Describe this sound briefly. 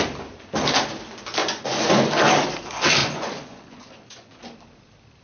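A run of loud, noisy scrapes and knocks.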